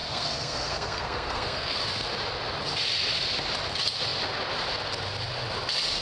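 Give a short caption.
Skateboard wheels rolling on a wooden mini ramp: a continuous rumbling roar with a few sharp knocks from the board.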